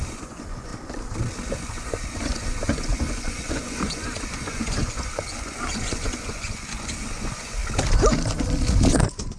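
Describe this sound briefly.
Mountain bike rattling over a rocky trail, with tyres, chain and suspension knocking on the rocks.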